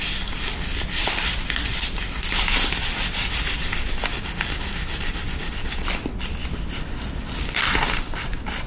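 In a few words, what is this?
wrapper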